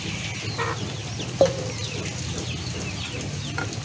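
Chickens clucking, with rapid short high chirps throughout over a steady low hum, and one sharper call about one and a half seconds in.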